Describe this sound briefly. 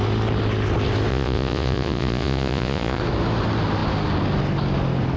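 Supermoto motorcycle engine at racing speed, revving up and dropping back again and again as the rider accelerates, shifts and brakes through the corners, heard close from the onboard camera with a rushing noise over it.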